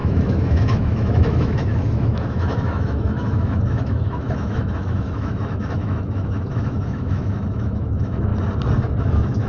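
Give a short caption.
Steady low engine and road rumble inside the cab of a moving intercity bus.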